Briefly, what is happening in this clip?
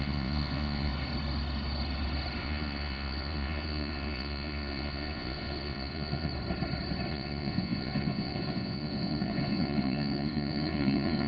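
Diesel locomotive hauling a passenger train in the distance: a steady engine drone with the low rumble of the train, and a steady high-pitched tone above it.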